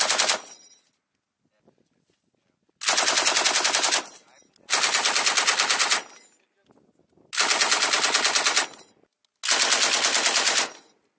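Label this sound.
machine gun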